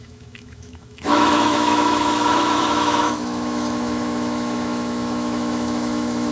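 A few faint clicks of a cat chewing. Then, about a second in, a loud steady drone of several held tones starts suddenly and carries on, dropping a little in level about halfway through.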